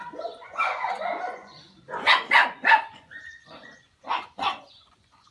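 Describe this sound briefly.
Miniature Xoloitzcuintli puppies barking and yipping at play.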